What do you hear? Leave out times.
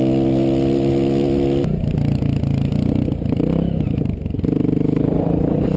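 Honda CRF 230 four-stroke single-cylinder trail bike engine heard from the rider's helmet.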